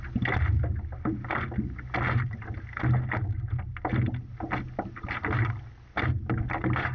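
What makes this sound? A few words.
paddleboard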